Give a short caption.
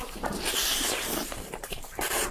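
A person biting and chewing a fried red-bean-paste puff, close to a clip-on microphone: a steady run of short, sharp mouth clicks and crackles of chewing.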